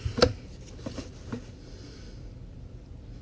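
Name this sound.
rifle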